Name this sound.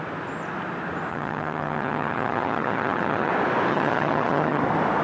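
road traffic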